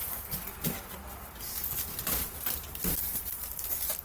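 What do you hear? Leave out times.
A large cardboard shipping box being handled: scattered knocks and taps on the cardboard with light rustling between.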